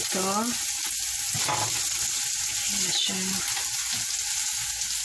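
Pancit canton noodles sizzling steadily in a hot frying pan as rice-stick noodles are piled on top, with a single knock about one and a half seconds in.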